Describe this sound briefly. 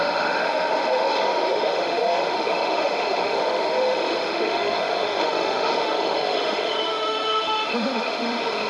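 Shortwave radio reception of a weak AM broadcast on 4840 kHz through a Sony ICF-2001D: a faint voice buried in steady static and hiss, with steady whistles, on a 30 m long-wire antenna.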